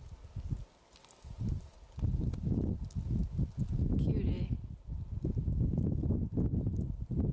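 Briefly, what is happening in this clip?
Wind buffeting the camera's microphone in loud, irregular gusts.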